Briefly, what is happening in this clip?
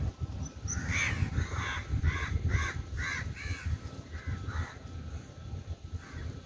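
Crows cawing again and again.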